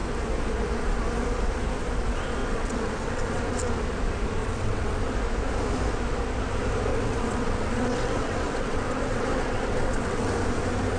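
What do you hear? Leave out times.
Honey bees buzzing in a steady drone, a mass of them crowding a comb frame lifted out of an open hive.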